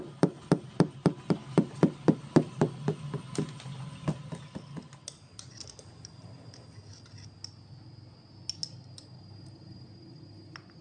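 A hand tapping on a cloth-covered object: a quick, even run of knocks, about four a second, that fades out after about five seconds. After that come a few light clinks as glass bottles are handled.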